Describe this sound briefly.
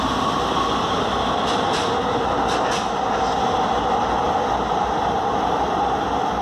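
A MUNI light-rail train pulls out of the underground platform, running with a steady rumble and a whine.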